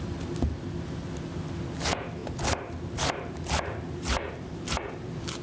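Chef's knife slicing through a head of iceberg lettuce onto a cutting board: crisp cuts about twice a second, starting after a couple of seconds, with two fainter cuts before, over a steady low hum.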